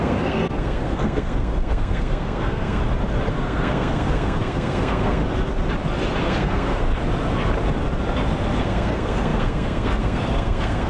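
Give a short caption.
Motorboat running on the water, with wind buffeting the microphone and water rushing.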